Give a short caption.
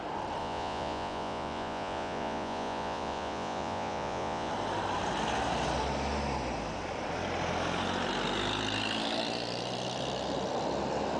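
Trams on a city street.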